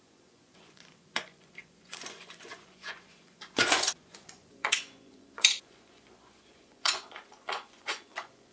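Irregular clicks, knocks and short rattles from a 1991 Raleigh Chill mountain bike being handled in a repair stand, with a louder clatter about three and a half seconds in.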